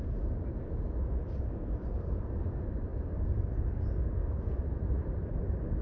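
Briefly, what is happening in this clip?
Steady low rumble of outdoor background noise, with no distinct event.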